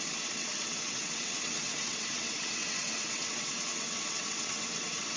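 A Lego Power Functions electric motor whirs steadily through the Technic gearing as it drives the container arm down, then cuts off suddenly.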